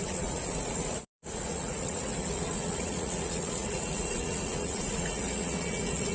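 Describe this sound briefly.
Steady sizzling hiss of battered pieces deep-frying in oil in a large iron kadai over a gas burner, with street noise underneath.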